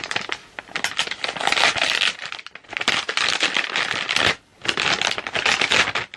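Thin plastic mailing bag being handled and pulled open, crinkling and rustling in irregular bursts with two brief pauses.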